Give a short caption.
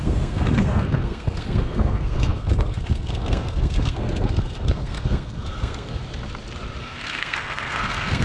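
Wind buffeting the microphone of an action camera on a moving cyclocross bike, over a constant low rumble and jolts from riding fast on a rough dirt track.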